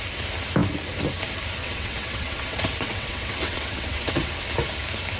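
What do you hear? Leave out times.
Tomatoes, onion and beef strips sizzling steadily in a frying pan while a wooden spatula stirs them.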